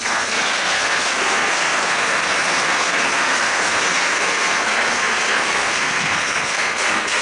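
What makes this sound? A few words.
audience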